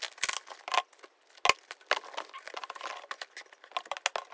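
Parcel packaging crinkling and crackling as it is handled and opened, with several sharp clicks among the crackles.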